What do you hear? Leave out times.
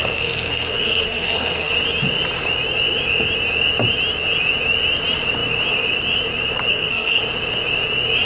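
A dense spring peeper frog chorus: many short, high rising peeps overlapping in a continuous wall of sound.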